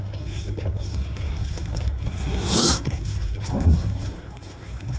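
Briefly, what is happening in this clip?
Kangal dogs chewing and moving about, with faint scattered rustles over a steady low hum.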